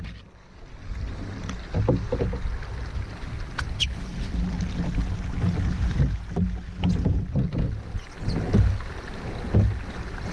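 A person clambering out of a canoe onto a beaver dam: irregular knocks, bumps and scrapes of boots and gear against the canoe hull and the dam's sticks, with one louder thump near the end, over a steady low rumble.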